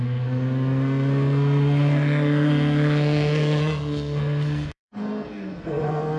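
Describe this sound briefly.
Historic racing car's engine pulling hard uphill past the listener, its note held in one gear and slowly rising.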